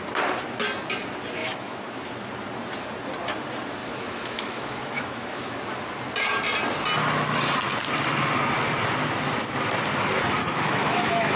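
Clicks and knocks of a knife and plastic clamshell tofu boxes being handled on a stainless-steel counter, over a steady background of market noise. The background gets louder and busier about halfway through, with more clicks, then cuts off sharply just before the end.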